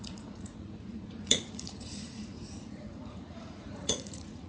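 A metal fork clinks sharply against a plate twice, about one and a half seconds in and again near the end, while cutting into a fried egg on a plate of noodles.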